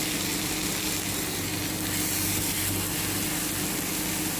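Marinated chicken breast sizzling on a hot oiled iron tawa: a steady frying hiss.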